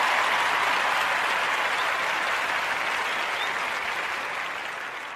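Applause, an even clapping noise that fades away over the last couple of seconds.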